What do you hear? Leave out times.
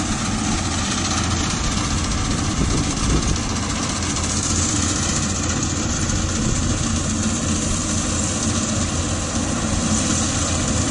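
Yanmar AW70GV combine harvester's diesel engine running steadily while harvesting rice, with a continuous hiss over the engine hum.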